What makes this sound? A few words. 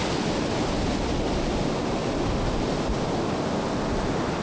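surf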